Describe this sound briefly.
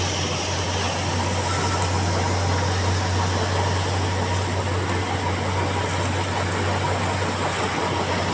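Steady low machinery hum with a broad noisy rush, like an engine running at idle.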